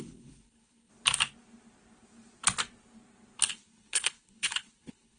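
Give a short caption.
Clicky mechanical switches on a Thunderobot KC3068 keyboard being pressed one key at a time: about eight separate presses, most giving a sharp double click, with pauses between them, as keys are pressed to change the backlight effect.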